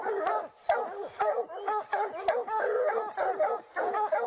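Several coonhounds barking together at a tree in quick, overlapping chop barks with no pause. This is tree barking, the sign that the hounds have a raccoon treed.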